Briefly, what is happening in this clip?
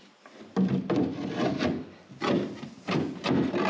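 Plywood panels and pine boards being handled and test-fitted into a wooden frame: irregular wooden knocks and clunks mixed with boards scraping and sliding against each other.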